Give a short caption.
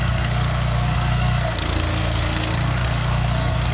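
Engine and hydraulic pump of a sidelifter truck running steadily under load, a low rumble with a constant whine, as the hydraulic arms lift a portable storage container.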